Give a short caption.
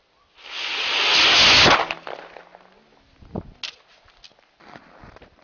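Model rocket motors firing at launch.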